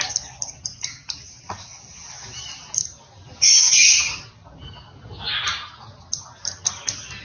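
A harsh, noisy animal call about three seconds in, the loudest sound, with softer calls before and after it and scattered light clicks.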